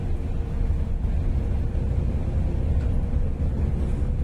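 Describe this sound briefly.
A bus in motion heard from inside the passenger cabin: a steady low rumble of engine and road noise with a faint steady hum above it.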